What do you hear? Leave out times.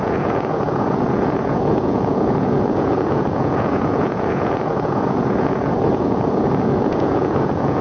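Rocket motor of a Shahab-3 ballistic missile running during its climb after launch, a continuous roar.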